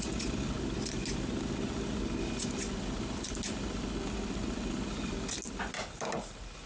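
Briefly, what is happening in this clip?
Scissors cutting ribbon: several short, crisp snips, some in quick pairs, as the ends of a ribbon bow are trimmed.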